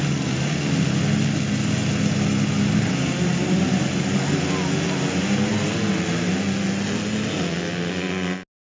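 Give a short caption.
Many small motocross bike engines revving together at a starting gate and on the track, their pitches rising and falling over one another.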